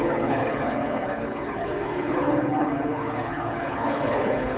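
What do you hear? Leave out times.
York Minster's heavy ring of twelve church bells, cast in 1925 with a 59 cwt tenor, being rung full-circle in change ringing. The sound is a continuous stream of overlapping bell strikes with a boomy tone, heard from the ringing chamber below the bells.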